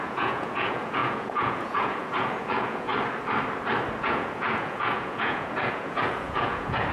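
Norfolk & Western 611, a J-class 4-8-4 steam locomotive, exhausting in steady, evenly spaced chuffs, about two and a half beats a second.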